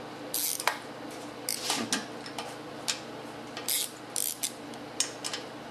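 Hand socket ratchet clicking in short bursts as the intake manifold bolts are loosened, over a steady low hum.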